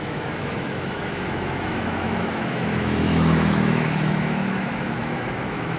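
Steady traffic noise from cars running on a multi-lane toll road. About three seconds in, one vehicle passing by swells to the loudest point with a low engine hum, then fades back into the traffic.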